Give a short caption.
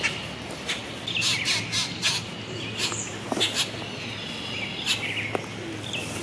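Wild birds chirping and calling at dawn.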